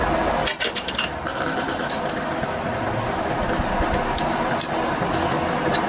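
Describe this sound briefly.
Milling machine running steadily with its gear cutter cutting a tooth into a teflon (PTFE) bevel gear blank. Sharp metallic clicks come through it.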